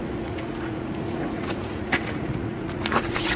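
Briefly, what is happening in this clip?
A sea-fishing rod cast with braid off a fixed-spool reel.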